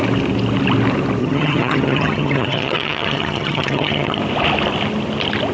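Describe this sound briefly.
Sea kayak (Wilderness Systems Tsunami 165) being paddled through choppy water.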